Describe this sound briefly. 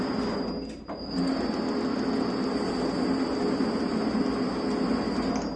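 Handmade lathe driven by three-phase motors on variable frequency drives, running as the tool cuts a 3 mm pitch thread into a brass tube: a steady mechanical hum with a high, fixed whine.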